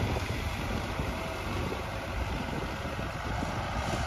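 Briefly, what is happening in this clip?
New Holland TT75 tractor's diesel engine running steadily under load, pulling a three-disc plough through dry soil.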